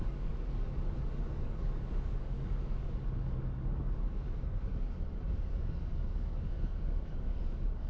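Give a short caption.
A car driving on a wet highway in rain, heard from inside the cabin: a steady low road and engine rumble with the hiss of wet tyres.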